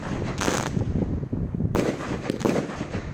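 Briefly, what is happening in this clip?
Epic Fireworks Mayhem, a 19-shot 30mm-bore consumer firework cake, firing its shots.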